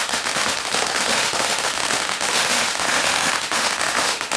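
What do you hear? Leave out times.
Firecrackers going off in a long, unbroken crackle of rapid bangs.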